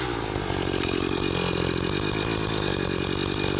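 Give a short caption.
ECHO CS-590 Timber Wolf two-stroke chainsaw cutting saplings.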